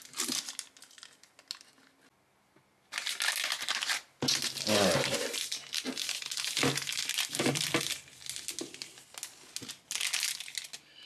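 Clear plastic zip-lock bag crinkling and rustling in irregular bursts as a phone is worked out of it, starting about three seconds in.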